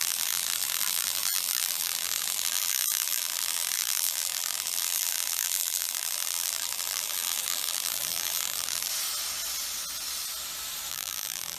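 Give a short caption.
High-pressure water jet from a pressure-washer lance blasting paint off a steel pipe: a loud, steady hiss of spray on metal.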